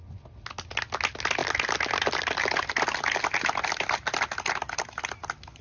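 Applause from a small seated audience, many hands clapping in a dense patter. It starts about a second in and dies away near the end.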